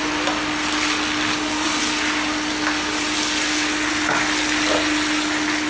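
Food sizzling steadily as it fries in hot oil in a cooking pot, with a steady low hum beneath it and a couple of light knocks in the second half.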